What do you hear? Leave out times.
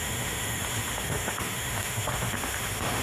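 Thick, slimy okro soup being stirred and lifted with a metal ladle in a stainless steel pot: scattered light clicks and wet sounds over a steady hiss.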